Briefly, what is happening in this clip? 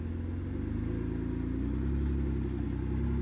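Off-road 4x4's engine working at low speed.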